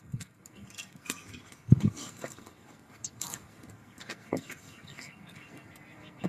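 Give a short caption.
Dry twigs and sticks being handled and pushed into the firebox of a mud stove, giving a scattered series of sharp clicks and snaps. Faint bird chirps are heard in the background.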